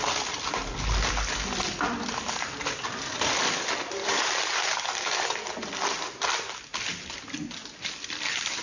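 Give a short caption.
Aluminium foil crinkling and crackling as hands fold and press it around a stuffed fish to make a parcel.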